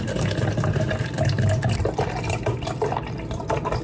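Water poured from a plastic soda bottle into a clear plastic cup, splashing unevenly as the cup fills.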